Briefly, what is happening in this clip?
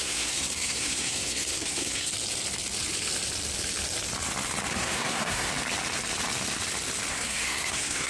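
A stream of water pouring onto a thick shag rug and splashing, with swells in loudness as the stream moves across the pile.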